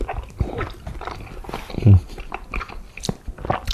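Close-miked chewing of a mouthful of saucy noodles and shrimp, with many small wet clicks and smacks from the mouth.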